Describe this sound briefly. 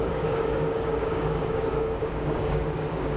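Cabin sound of a Berlin U-Bahn HK-series train running between stations: a steady rumble of wheels on rail with a constant tone held over it.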